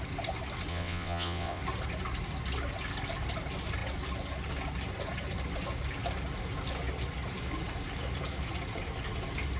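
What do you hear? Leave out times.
Aquaponic bell siphon draining the plant grow bed: water runs down the PVC drain pipe and splashes into the aquarium below as a steady trickle full of small drips.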